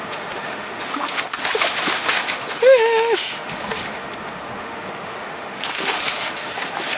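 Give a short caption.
A small, feisty fish splashing at the water's surface beside a fishing boat as it is played on the line and reached for by hand.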